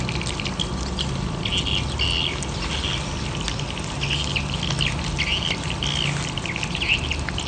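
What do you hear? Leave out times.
A chorus of frogs calling in rapid pulsing trains, with a low rumble underneath.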